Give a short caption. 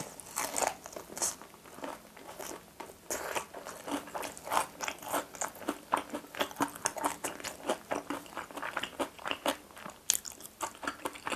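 Close-miked crunching and chewing as crispy fried chicken drumsticks are bitten into and eaten, with many irregular crackles and several louder crunches along the way.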